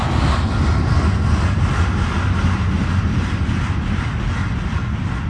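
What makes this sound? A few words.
freight train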